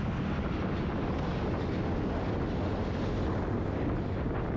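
Wind buffeting the microphone over a scooter's engine and road noise while riding along. The noise is steady and cuts off suddenly at the very end.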